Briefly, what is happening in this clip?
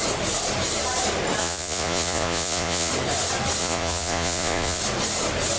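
A3 direct-to-garment inkjet flatbed printer printing: the print-head carriage shuttles back and forth over the platen with an even, fast pulsing over a steady low hum.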